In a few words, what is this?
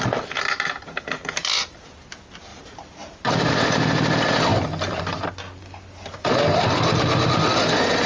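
sewing machine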